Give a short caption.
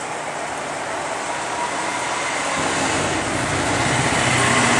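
A passing vehicle.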